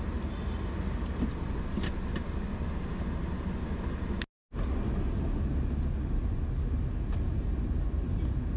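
A car driving, heard from inside the cabin: a steady low rumble of engine and road noise. It breaks off briefly about halfway through.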